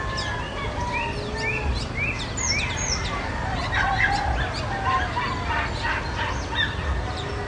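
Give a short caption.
Emerald dove cooing.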